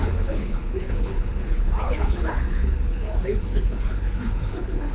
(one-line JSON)
{"title": "Siping Road, Shanghai - In the restaurant", "date": "2013-11-23 19:35:00", "description": "In the restaurant, Binaural recording, Zoom H6+ Soundman OKM II", "latitude": "31.30", "longitude": "121.51", "altitude": "6", "timezone": "Asia/Shanghai"}